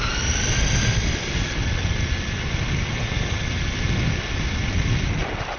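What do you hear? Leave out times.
RC car heard from its own onboard camera while driving on asphalt: a heavy rumble from the tyres and the shaking chassis, with the motor's whine sweeping up in pitch each time it speeds up. A few sharp knocks come from jolts.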